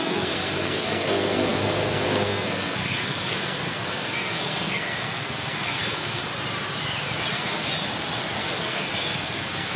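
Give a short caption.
Outdoor ambience: small birds chirping on and off over a steady low hum.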